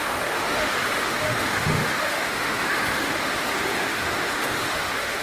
Sound effects > Natural elements and explosions
Rain drops
Recording the sound of rain from a mobile phone
Water, Drops, Nature